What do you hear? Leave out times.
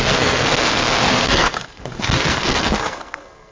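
Loud wind rush over the onboard camera of a radio-controlled biplane gliding dead-stick with its motor stopped.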